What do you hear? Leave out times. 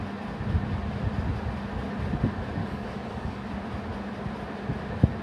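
Whiteboard marker writing on a whiteboard.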